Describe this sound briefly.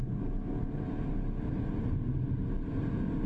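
Mazda2's 1.5-litre four-cylinder engine pulling hard at high revs, pitch climbing in long sweeps with a few brief lifts, heard inside the cabin over wind and tyre noise.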